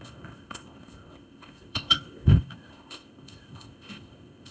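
Tableware handled during a meal: small clicks and knocks, then two sharp ringing clinks about two seconds in, followed at once by a heavy deep thump, the loudest sound.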